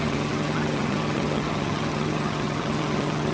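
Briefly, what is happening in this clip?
Fireboat's engine running steadily under load while pumping, with the rushing hiss of the water stream leaving the manual fire monitor nozzle.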